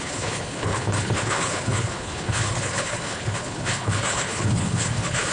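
Ballpoint pen scratching on paper in a run of short, irregular strokes as lines are drawn and small labels are written.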